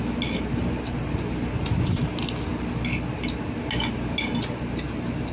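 Light clinks of spoon, fork and dishes during a meal: scattered short, sharp taps at irregular intervals over a steady low hum, with one dull thump about one and a half seconds in.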